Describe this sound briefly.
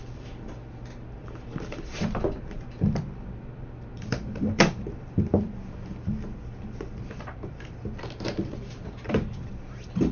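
Hands handling a cardboard trading-card box and its insert: scattered rustling, scraping and light knocks of cardboard, and a clear plastic card holder being lifted out.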